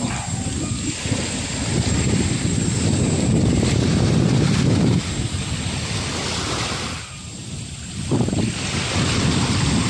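Wind buffeting the microphone in uneven gusts, a low rumbling noise. It eases for about a second around seven seconds in, then picks up again.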